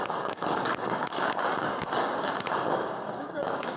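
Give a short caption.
Balloons from a giant balloon-sculpture dragon being popped by a crowd: a rapid, irregular stream of sharp pops over crowd chatter.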